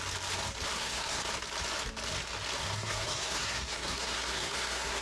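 A bag of Nacho Cheese Doritos being crushed by hand: a continuous crackle of tortilla chips breaking inside the crinkling foil bag.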